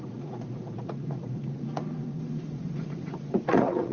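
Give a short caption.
Hollow knocks and clicks of PVC pipes being handled and fitted onto a small boat's outrigger frame.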